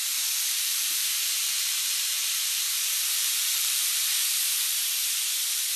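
Raw chicken pieces coated in spices and olive oil sizzling in a preheated nonstick double-sided grill pan, a loud steady hiss as the meat sears on the hot grill ridges.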